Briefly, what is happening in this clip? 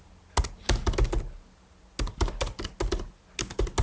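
Typing on a computer keyboard: quick runs of key clicks in about four short spurts, with brief pauses between them.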